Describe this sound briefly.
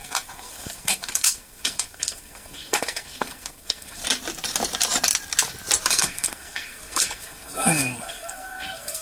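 Screwdriver clicking and scraping against a plastic modular switchboard as its screws are undone and the front plate is pulled open.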